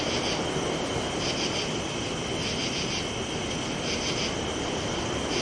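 Crickets and other night insects: a steady high trill under a chirp of a few quick pulses that repeats about every second and a half.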